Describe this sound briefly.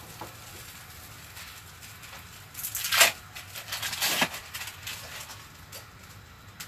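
Fork beating eggs in a small bowl.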